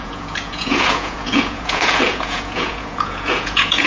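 Crisps being chewed with the mouth closed: irregular short, sharp crackles of crunching.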